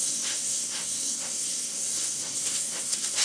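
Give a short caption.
Spray gun hissing as it sprays a water rinse over a freshly spray-chromed panel, the hiss surging briefly many times.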